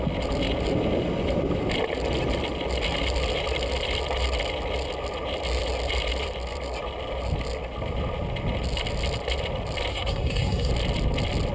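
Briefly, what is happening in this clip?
Bicycle rolling along a city street, heard through a camera mounted on the bike: steady low rumble of road noise and wind on the microphone, with frequent rattles and knocks as the bike jolts over the surface.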